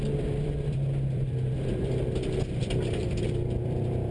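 Subaru rally car's flat-four engine running at a steady, unchanging pitch, heard from inside the cabin over the rumble of tyres on gravel.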